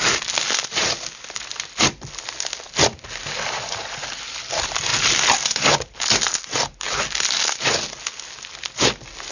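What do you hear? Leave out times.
Clear-glue snow fizz slime being squished and stretched by hand: a dense sizzling crackle broken by many sharp bubble pops.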